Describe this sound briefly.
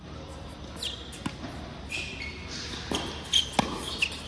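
Tennis rally on an indoor hard court: a series of sharp pops from racket strikes and ball bounces, with short high squeaks from players' shoes on the court surface.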